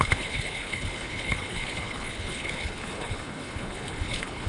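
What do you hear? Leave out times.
Mountain bike rolling fast down a gravel singletrack: a steady rush of tyres on gravel and wind.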